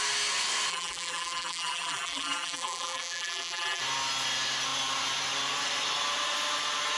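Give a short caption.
Angle grinder cutting steel diamond plate: a loud, steady grinding over the motor's whine.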